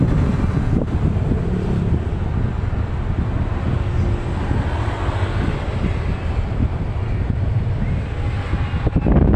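Steady road and engine rumble inside a moving minibus, with wind noise on the microphone; it gets louder near the end.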